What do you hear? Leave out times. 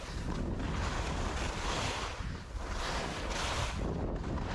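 Skis hissing and scraping over firm snow during a descent, swelling and fading with each turn, under heavy wind buffeting on the camera microphone.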